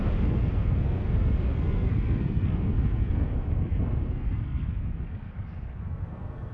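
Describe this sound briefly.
Wind rushing over the microphone and the low road and tyre noise of a car driving at city speed.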